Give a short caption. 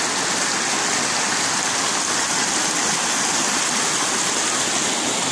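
Fast, shallow river rushing over stones and boulders in white-water rapids.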